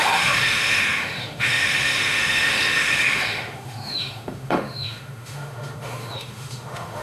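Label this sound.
electric motor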